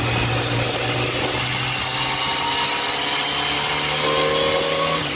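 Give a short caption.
2009 Yamaha FZ1's 998 cc inline-four revving up on a dyno through its aftermarket exhaust. The engine is run repeatedly during ECU tuning.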